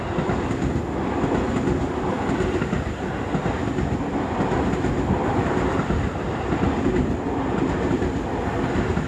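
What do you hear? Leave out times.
Stainless-steel electric commuter train passing close by.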